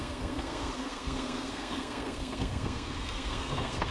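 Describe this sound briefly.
Mountain bike rolling down a dirt singletrack: a steady rumble of tyres on dirt, bike rattle and wind on the microphone.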